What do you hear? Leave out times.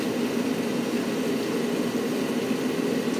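Steady mechanical hum with a constant hiss and a faint high whine, unchanging throughout, like a running ventilation fan or air conditioner.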